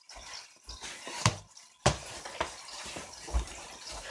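Several short, sharp knocks, the two loudest about a second and a half and two seconds in, with fainter taps between.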